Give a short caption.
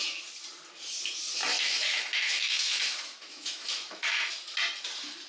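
Steel tape measure being pulled out and held along the top of a wall, the metal blade rattling and scraping in irregular bursts, with a few sharp clicks.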